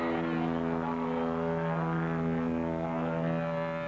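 Live rock band holding one loud, sustained chord that drones steadily with no beat.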